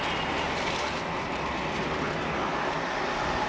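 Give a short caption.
Steady rushing road and engine noise of a moving vehicle, heard from on board as it drives along.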